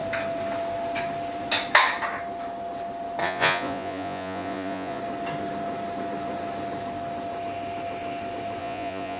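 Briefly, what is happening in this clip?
Samsung Eco Bubble front-loading washing machine turning its drum.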